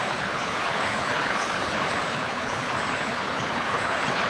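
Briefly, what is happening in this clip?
Steady outdoor ambience.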